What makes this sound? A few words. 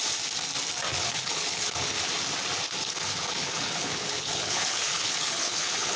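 deep frying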